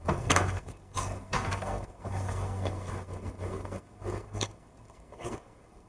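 Handling noise at a table: scattered light clicks and knocks as fingers reach into a plastic cottage cheese tub, with a brief low rumble at the start as an arm passes close to the microphone.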